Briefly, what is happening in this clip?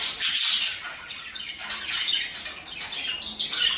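Budgerigars chattering.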